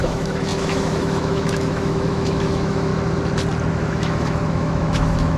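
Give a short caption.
Steady low hum of an idling engine, one even drone with a few faint clicks over it.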